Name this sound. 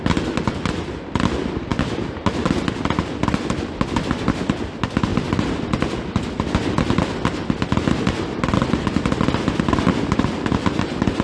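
fireworks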